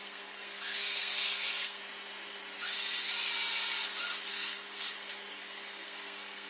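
Cordless drill-driver driving screws into plywood: two runs of about a second each, then a few short spurts.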